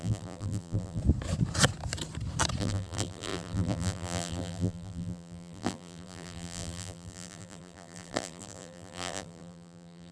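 Cardboard packaging and a nylon carrying case being handled: irregular rustling, scraping and clicks, with one sharp click about three-quarters of the way through as the case's metal snap fastener is pulled open. The handling dies down near the end.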